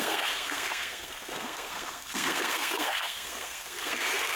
Patmos, Vagia, Griechenland - Leichte Wellen, Nacht
10 October 2004, 21:36